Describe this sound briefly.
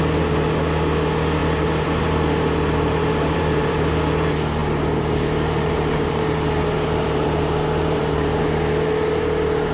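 An engine running steadily at idle, a constant low drone with a steady hum that does not change.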